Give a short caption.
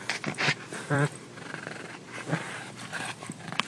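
Pomeranian growling and panting as it tugs on a toy, with several short growls among light scuffing and rustling.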